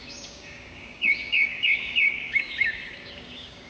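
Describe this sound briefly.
Birds chirping in repeated bursts of quick, high notes and short trills, with a faint steady hum underneath.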